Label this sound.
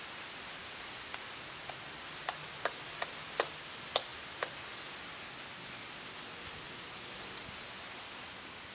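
background noise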